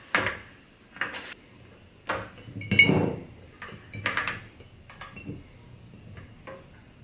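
Clear plastic siphon tubing clinking and knocking against a glass gallon jug and the bucket while a wine siphon is set up by hand: a string of sharp, separate clinks and taps, the loudest and fullest about three seconds in, fainter ones toward the end.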